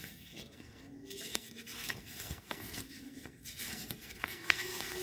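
Paper pages of a textbook rustling as they are handled and turned, with a sharper click a little before the end.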